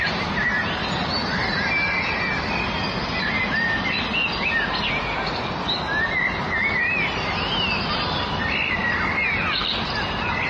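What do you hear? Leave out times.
Several small birds chirping and singing busily, over a steady low hum.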